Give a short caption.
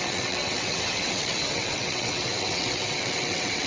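A WPC panel extrusion line with a 65/132 twin-screw extruder running: a steady machine drone with a thin, steady high whine.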